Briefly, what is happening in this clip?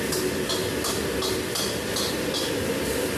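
Noodles being stir-fried in a wok: a metal utensil clanks against the wok at irregular intervals over the steady rush of a gas wok burner.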